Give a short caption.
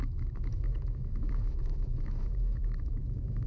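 Chevy Colorado ZR2 pickup driving on a gravel dirt road, heard from inside the cab: a loud, steady low rumble of tyres and drivetrain, with scattered small ticks and rattles from the gravel.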